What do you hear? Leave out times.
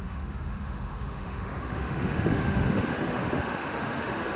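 Ford F-350 Super Duty with a 7.3 Power Stroke V8 turbodiesel driving along a dirt road.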